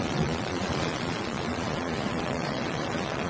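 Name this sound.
stream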